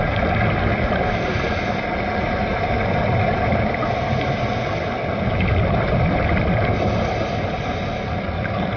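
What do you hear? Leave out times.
Underwater rushing and bubbling of water, heard muffled through a camera's waterproof housing, with the bubbles of divers' scuba regulators.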